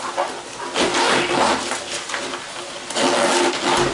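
Zippers of a fabric cosmetic bag being drawn shut in a few rasping strokes, with the bag rubbing against a wooden tabletop.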